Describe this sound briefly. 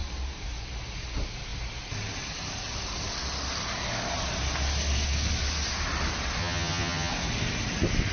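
A car driving: road and engine rumble heard from inside the moving car.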